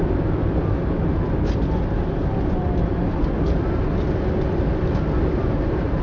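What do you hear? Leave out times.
Ford patrol vehicle in a pursuit at about 120 mph: steady road and wind noise heard from inside the cabin.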